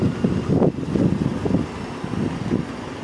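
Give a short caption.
Wind buffeting the microphone in uneven gusts.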